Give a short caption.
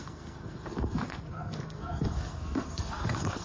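Footsteps on hard ground, with irregular knocks from carried bags and low voices in between.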